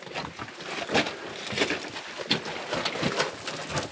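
Footsteps crunching and scuffing on a loose rock floor: irregular short crunches, a few a second.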